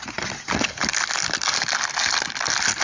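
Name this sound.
packaging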